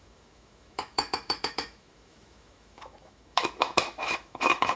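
A metal measuring spoon clinking against glass: a quick run of about seven light taps, then a cluster of louder clinks and knocks of spoon and glass jars near the end.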